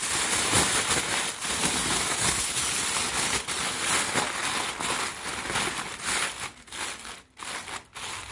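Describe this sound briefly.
Aluminium foil being crumpled and pressed by hand around a cone-shaped form.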